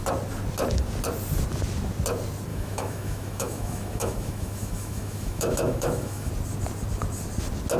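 Chalk writing on a chalkboard: a string of short sharp ticks and taps with soft scraping between them, over a faint steady low hum.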